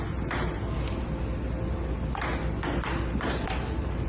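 Table tennis ball clicking off a Joola table and the players' paddles during a rally. Two hits come near the start, then a quicker run of about six hits in the second half.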